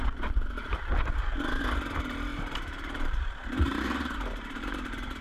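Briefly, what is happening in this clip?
2015 Beta 300 RR two-stroke dirt bike engine running at low revs with uneven swells of throttle as the bike is ridden slowly over a rocky stream crossing. Scattered knocks and clatter come from the bike over the rocks.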